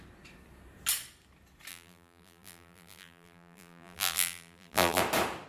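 Shots from a 9mm CZ 75 P07-pattern pistol: one shot about a second in, then a quick string of several more near the end, each with a short ringing tail.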